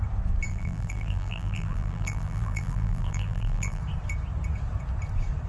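Cattle bells clinking irregularly as the animals move, each a short, bright ring at the same pitch, over a steady low rumble of wind on the microphone.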